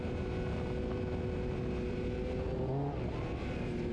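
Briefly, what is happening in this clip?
Dune buggy engine heard from the cockpit while driving on sand, its pitch rising and falling with the throttle.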